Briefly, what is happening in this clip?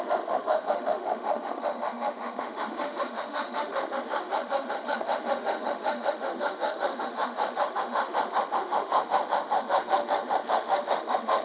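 Sound-equipped On30 model steam locomotive chuffing steadily from its onboard speaker: a fast, even run of exhaust beats, thin with no deep bass.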